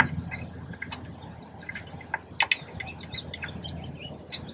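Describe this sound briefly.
Birds calling in the open air.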